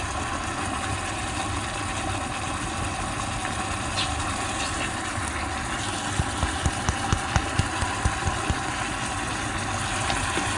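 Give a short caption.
Stir-fry sauce simmering in a miniature wok: a steady bubbling sizzle.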